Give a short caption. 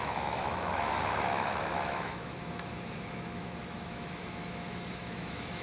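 Cessna 208B Caravan's single Pratt & Whitney PT6A turboprop and propeller running as the plane rolls out after landing. The sound swells as the plane passes.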